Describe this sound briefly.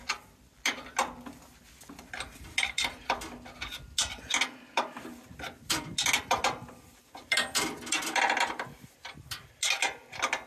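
A steel combination wrench clicking and clinking against the engine's mounting and adjusting bolts on a sawmill as they are turned to tension the drive belt. The clicks come irregularly, in small clusters.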